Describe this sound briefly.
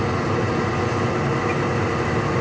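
Concord gas furnace running with its burners lit and circulating blower on: a steady rush with several steady hum tones.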